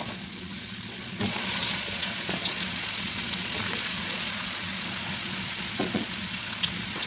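Sliced onions frying in hot oil in a karai: a steady sizzle that grows louder about a second in, with small clicks as the onions are stirred.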